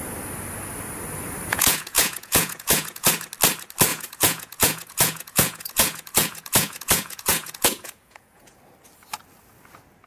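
A pistol fired rapidly about sixteen times, roughly three shots a second, each shot a sharp crack. After the string the sound drops almost to silence.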